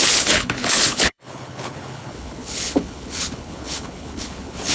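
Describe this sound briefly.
Hands squeezing, poking and stretching slime: sticky crackling and sharp pops.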